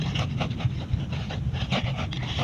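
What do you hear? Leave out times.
A ramba, a small hand hoe, chopping and scraping dry, clumpy soil between seedlings: irregular short knocks and gritty scrapes over a steady low rumble.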